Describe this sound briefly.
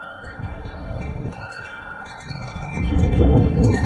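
Large metal-tube wind chimes ringing in the wind, struck again and again so that long ringing tones overlap.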